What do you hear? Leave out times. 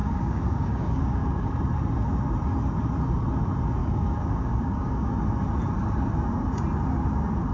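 Cabin noise over the wing of a Boeing 737-8 MAX landing: the steady roar of its CFM LEAP-1B engines and airflow.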